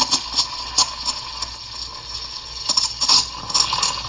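Lelit Mara X steam wand frothing milk in a stainless steel pitcher: a steady steam hiss broken by irregular sharp chirps and pops as the wand tip draws air into the milk, the stretching stage of steaming.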